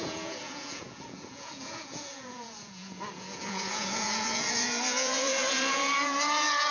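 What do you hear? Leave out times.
Rally cars at full throttle, one after another, their engine notes climbing and dropping through gear changes.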